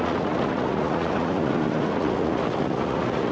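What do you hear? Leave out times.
Steady rush of wind over a helmet-mounted camera on a scooter cruising at road speed, with tyre and road noise underneath and no engine note.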